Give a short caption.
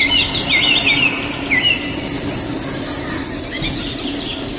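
Small birds chirping and singing, with quick runs of descending notes that come round again.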